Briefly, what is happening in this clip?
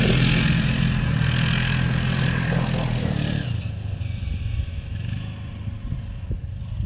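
A side-by-side utility vehicle's engine running as it drives away, its sound fading steadily with distance.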